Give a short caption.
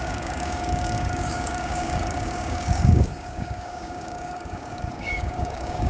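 Steady mechanical whine over a low rumble from the fishing boat's running machinery.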